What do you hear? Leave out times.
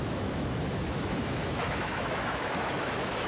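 Rushing floodwater.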